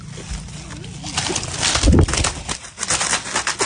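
Rustling and crackling of leafy undergrowth being brushed and pushed through, with a loud low thump about two seconds in.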